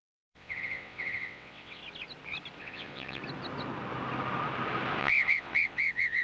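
A car's running noise swells as it approaches, then cuts off abruptly about five seconds in. Over it runs a string of high, rapid, warbling chirps, loudest near the end.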